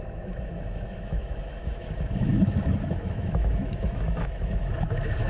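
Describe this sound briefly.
Underwater ambience picked up by the camera.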